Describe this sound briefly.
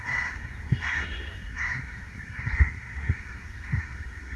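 Crows cawing as a flock passes.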